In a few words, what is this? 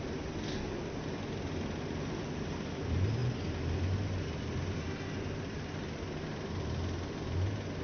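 mechanical rumble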